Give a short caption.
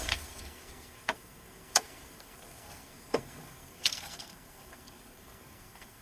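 Small metal clinks and taps of bolts, washers and a nut being handled and fitted to light-bar mounting brackets on a truck bumper.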